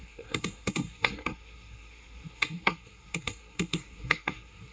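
Computer keyboard keys and mouse buttons clicking in quick, irregular little runs while lines are trimmed in AutoCAD.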